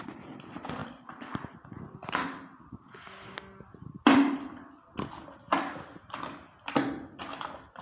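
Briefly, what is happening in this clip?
Bare hand stirring a thick slurry of plaster of Paris, water and emulsion paint in a plastic bucket.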